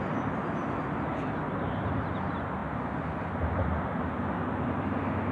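Steady outdoor background noise, an even low rumble and hiss with no distinct event standing out.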